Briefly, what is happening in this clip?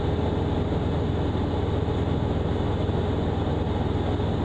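Robin DR400/180's 180 hp Lycoming four-cylinder engine and propeller droning steadily in cruise flight, an unchanging low drone with a steady hum over it.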